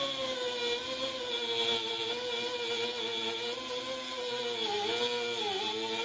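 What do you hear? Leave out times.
Pneumatic die grinder with a small abrasive cut-off wheel cutting a high-speed steel tool bit.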